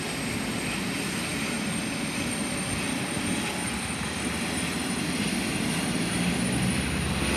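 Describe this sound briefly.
Helicopter turbine engine and main rotor running on the ground, the turbine's high whine rising slowly and steadily in pitch as it spools up toward takeoff.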